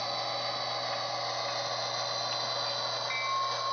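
HO scale Santa Fe diesel locomotive's sound decoder playing a diesel engine running at low notch through its small onboard speaker, along with the model's wheels on the rails as it creeps slowly forward. The sound is steady, and from about three seconds in a repeating high tone joins in.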